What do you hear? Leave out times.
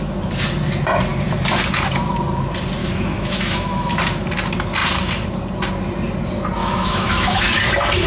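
Kitchen knife pressing down through slabs of coconut barfi, with scattered scrapes and clicks as the blade meets the parchment paper and wooden cutting board beneath.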